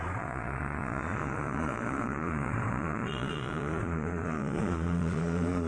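Steady low rumble of road traffic, with a vehicle engine swelling louder about five seconds in.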